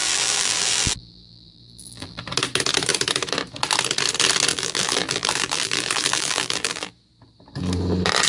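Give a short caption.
Pennies clinking and sliding against one another as a desktop coin pusher's pusher shoves the pile, over the low steady hum of the stepper motor that drives it, its vibration carried through the case. The sound stops and resumes several times.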